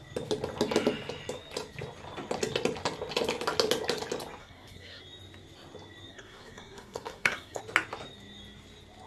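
Thick liquid glugging and splashing from two opened drink cans into a steel pot of frothy blended Irish moss, for about four seconds. Then a few sharp clicks and taps as the nearly empty cans are tipped and shaken out over the pot.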